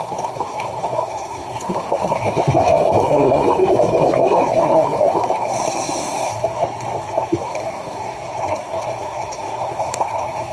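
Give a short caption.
Underwater sound of a scuba diver's regulator breathing, heard muffled through a camera's underwater housing: steady bubbling and rushing of exhaled air.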